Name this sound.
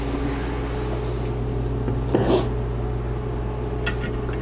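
welding arc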